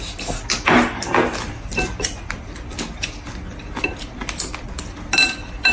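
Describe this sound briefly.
Eating at a table: scattered clicks of chopsticks against porcelain bowls, with chewing and biting on braised pig's trotter.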